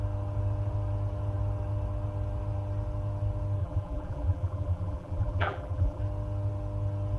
I heard this air condition which was very loud and walked off the path to record it. So I set up my equipment, stuck my contact mics on, and then managed to record it for about 10 seconds, before it turned off..
Recorded with two JrF contact microphones to a Tascam DR-680.